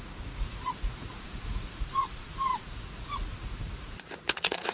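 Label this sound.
sachet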